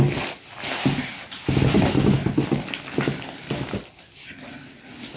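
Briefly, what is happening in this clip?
Silk saree fabric handled and spread out close to the microphone: uneven rustling and soft handling bumps that come and go.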